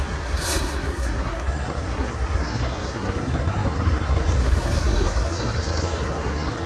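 Steady low rumble of distant traffic, with a few faint bird chirps about two and a half and five and a half seconds in.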